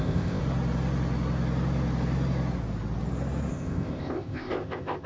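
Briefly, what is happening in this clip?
Heavy diesel dump truck's engine running steadily.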